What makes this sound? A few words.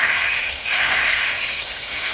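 water pump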